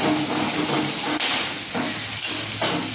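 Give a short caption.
Food frying in hot oil in a metal wok-style pan (kadai), a steady sizzle.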